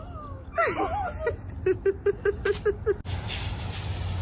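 A few voice sounds and a quick run of short laughs. About two and a half seconds in, a sudden cut to the steady hiss of a jet of water from a hose spraying a concrete driveway.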